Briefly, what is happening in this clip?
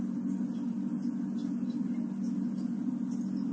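Steady low hum of an electric fan running, even and unchanging, with no breathing rhythm in it.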